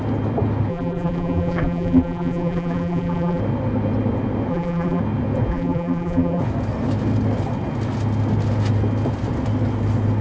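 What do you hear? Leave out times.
Hakutaka limited express electric train running at speed, heard from inside the passenger car: a steady low hum over a constant rushing running noise, with a few faint clicks.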